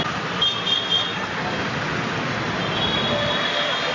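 Busy city street traffic heard from inside a moving car: a steady wash of engine and road noise, with short high-pitched tones, likely vehicle horns, about a second in and again near the end.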